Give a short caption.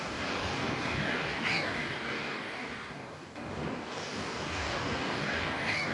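Ocean surf washing onto a shore.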